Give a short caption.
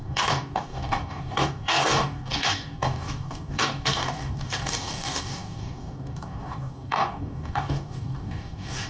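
Hands unwrapping and opening a cardboard hockey card box.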